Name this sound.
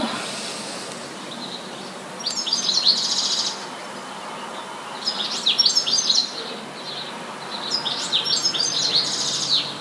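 songbird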